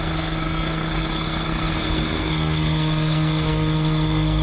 refrath, steinbreche, strassenbau
bauarbeiter und maschine zum durchsägen des strassenasphalts, morgens
soundmap nrw - social ambiences - sound in public spaces - in & outdoor nearfield recordings